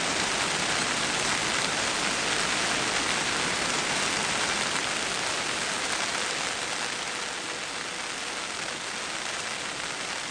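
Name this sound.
rain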